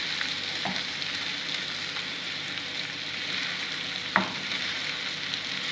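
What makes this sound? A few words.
frying onions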